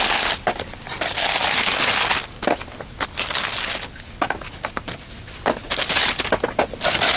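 Clear plastic packaging bags crinkling in several bursts as small plastic grooming attachments are unwrapped, with a few sharp clicks as the plastic parts are set into a plastic storage base.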